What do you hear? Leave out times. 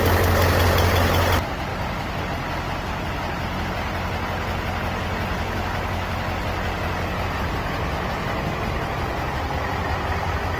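Mercedes-Benz 2629 K tipper truck's diesel engine idling steadily with a low hum.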